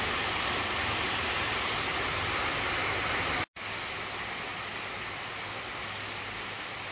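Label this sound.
rain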